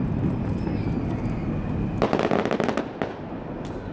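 Aerial fireworks: about two seconds in, a rapid string of sharp pops and crackles lasts under a second, followed by one last pop.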